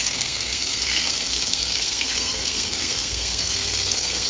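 Breaded chicken pieces frying in hot oil in a pan: a steady, even sizzle.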